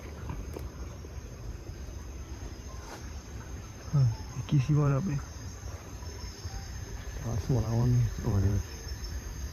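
Night insects, crickets, keeping up a steady high-pitched trill. A voice speaks briefly twice, about three and a half and seven and a half seconds in.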